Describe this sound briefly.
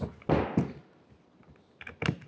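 Clicks and knocks of a cordless impact driver being handled and its bit set into the cover screws of a winch's aluminum housing.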